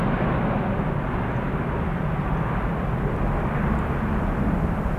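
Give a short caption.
Jet airliner engines heard as a steady rushing noise that slowly loses its higher tones, with wind buffeting the microphone.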